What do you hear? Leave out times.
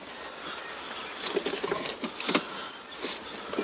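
Hand tools clicking and tapping on the clutch line's metal flare nut as it is backed off the clutch master cylinder.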